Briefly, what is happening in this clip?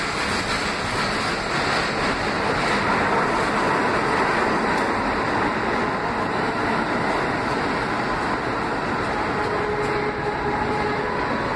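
R32 subway train pulling out of the station and running past: a steady rumble of steel wheels on the rails, with faint squealing tones later on, easing off slightly as the last car goes by into the tunnel.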